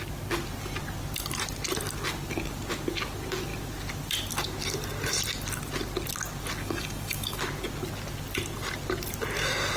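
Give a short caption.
Close-miked eating of pani puri: crisp fried puri shells crunching and being chewed in the mouth, many short irregular crunches throughout.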